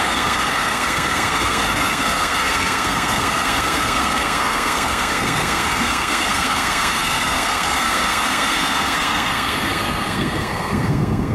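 Approaching freight train of hopper wagons hauled by an SNCF Fret BB 75000 diesel locomotive: a steady rushing rail noise, with a low rumble coming in near the end as the locomotive draws close.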